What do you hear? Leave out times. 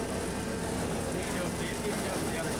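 Crush-pad machinery running steadily, a forklift and a grape hopper's conveyor, as a bin of grapes tips into the stainless hopper.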